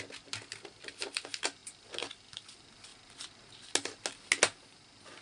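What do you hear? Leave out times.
Irregular clicks and taps of a plastic auto-darkening welding filter cartridge being handled.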